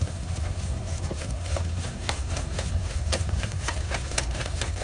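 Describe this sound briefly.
Lush Big Blue bath bomb fizzing in bath water inside a metal sieve.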